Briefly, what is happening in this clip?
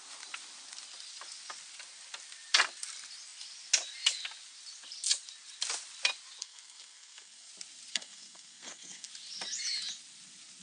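Hand work in earth and wood.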